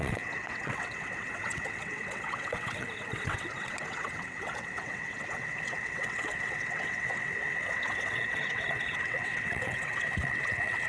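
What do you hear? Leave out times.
Water trickling through a muddy cut in a rice-paddy bank under a steady high-pitched insect chorus.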